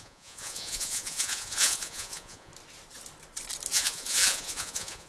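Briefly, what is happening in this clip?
Foil wrappers of Bowman University Chrome trading-card packs torn open and crinkled by hand, with the cards handled between them.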